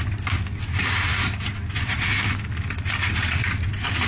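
Paper bag of sugar crinkling and rustling in short bursts as it is handled and tipped over the pastry to sprinkle sugar.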